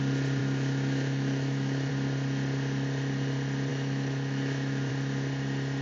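BMW 118d's 2.0-litre four-cylinder turbodiesel held at high revs, heard from inside the cabin as a steady drone. The engine is being run up to check exhaust backpressure through a blocked diesel particulate filter.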